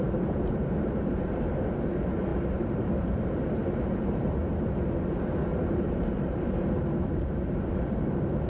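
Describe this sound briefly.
Steady low rushing noise of a moving bicycle ride on a road: wind on the microphone and tyre rumble, with a few faint ticks.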